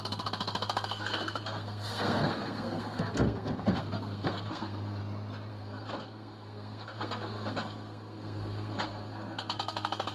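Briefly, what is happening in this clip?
Sany hydraulic excavator's diesel engine running steadily, swelling under load a few times as it works.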